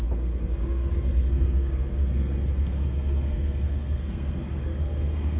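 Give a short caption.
A car's engine and tyre noise heard from inside the cabin while driving slowly along a street: a steady low rumble.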